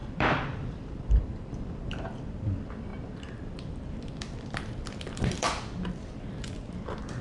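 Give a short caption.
Whole steamed king crab being torn apart by hand over a metal tray: scattered cracks, snaps and clicks of shell.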